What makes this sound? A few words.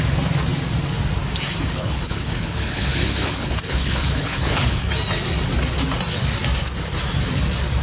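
bird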